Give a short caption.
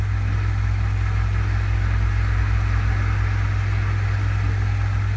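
A steady low hum under a faint even hiss, unchanging throughout.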